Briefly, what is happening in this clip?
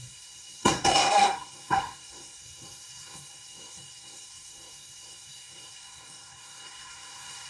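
Grated carrots sizzling in a pan on the stove.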